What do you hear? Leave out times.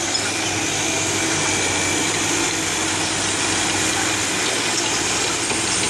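Heavy diesel engines of crawler excavators and a Caterpillar D5K bulldozer running together as they dig and push soil.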